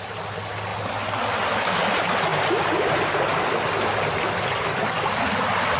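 Steady rush of running water, swelling up over the first two seconds and then holding even.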